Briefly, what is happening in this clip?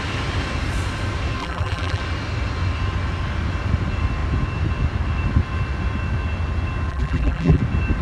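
Freight train of autorack cars rumbling away down the track.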